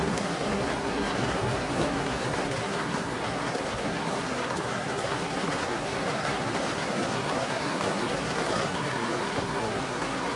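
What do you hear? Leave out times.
Steady rain falling.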